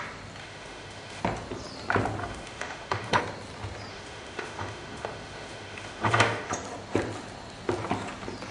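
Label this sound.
chainsaw parts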